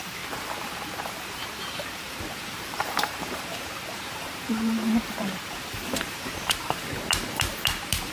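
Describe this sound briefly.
Stone pestle pounding onion and green paste in a stone mortar.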